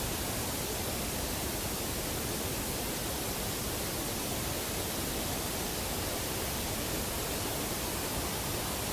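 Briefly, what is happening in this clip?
Steady, even hiss with no knocks, howls or other distinct events: the background noise of an outdoor field recording.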